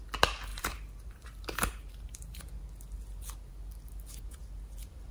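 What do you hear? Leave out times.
Close handling of a plastic compartment case and soft modelling clay: scattered small plastic clicks and crackles as the lid is worked and clay pieces are pried out.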